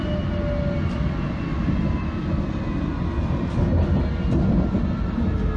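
The inside of a London Underground District Line S7 Stock train running along the track: a steady rumble of wheels on rail with a faint whine that slowly falls in pitch. One clunk comes about four and a half seconds in.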